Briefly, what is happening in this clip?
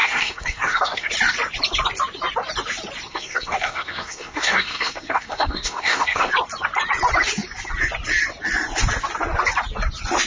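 A large flock of free-range village chickens clucking and calling over one another, with many quick sharp taps of beaks pecking at the ground.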